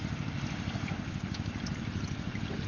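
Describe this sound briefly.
Water lapping and trickling against a small wooden boat's hull as it moves through the water, over a steady low rumble, with scattered faint ticks and one sharper knock late on.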